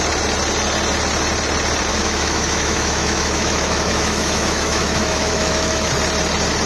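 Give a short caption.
Diesel engine of a Daewoo wheeled excavator running steadily as it digs soil, with a deep low hum.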